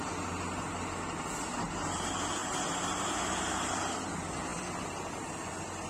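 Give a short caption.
Caterpillar 777D mining haul truck's big diesel engine running with a deep, steady drone as the truck manoeuvres.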